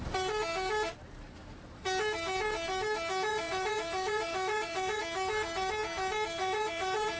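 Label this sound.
bus horn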